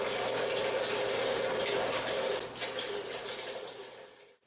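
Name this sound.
liquid stream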